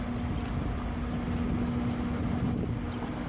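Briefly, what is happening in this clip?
Steady low hum from a large container ship's machinery as it moves slowly past, over a low rumble of wind on the microphone.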